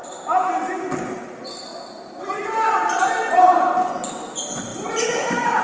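Basketball game in a gymnasium: voices calling out, sneakers squeaking on the hardwood court, and a ball bouncing. The short high squeaks come every second or so.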